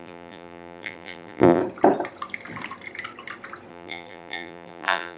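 Glass measuring cup and kitchenware being handled on a tabletop: two solid knocks about one and a half seconds in as the cup is set down, then a run of light clicks, two small ringing clinks of glass or spoon, and a short scrape near the end.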